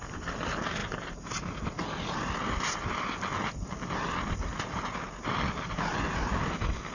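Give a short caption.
Welding on a steel gear tooth.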